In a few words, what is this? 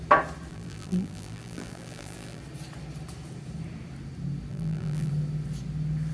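crankshaft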